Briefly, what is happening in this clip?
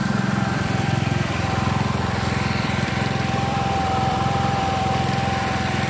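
Wheel Horse garden tractor's small engine running steadily.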